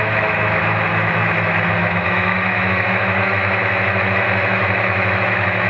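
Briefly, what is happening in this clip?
GAUI QuadX quadcopter's electric motors and propellers buzzing steadily in flight, heard from on board. Their pitch wavers up and down as the throttle changes.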